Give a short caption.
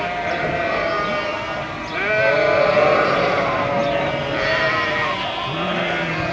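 A large flock of sheep bleating continuously, many calls of different pitches overlapping one another.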